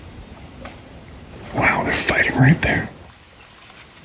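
A person whispering a few words, for about a second and a half, starting about two seconds in. Low outdoor background before and after.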